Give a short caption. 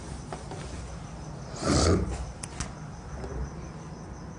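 Crickets chirping steadily in the background, with scattered knocks and rubbing from a duster being wiped across a whiteboard.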